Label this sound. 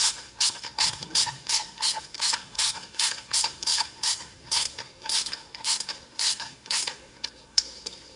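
ratchet wrench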